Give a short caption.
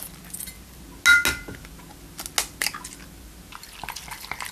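Kitchen work with dishes and utensils: clinks and a stretch of scraping.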